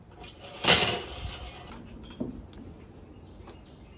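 Hinged steel cooking grate of a Weber charcoal kettle clattering as it is handled, with one loud metallic rattle about half a second in and a lighter clink about two seconds in.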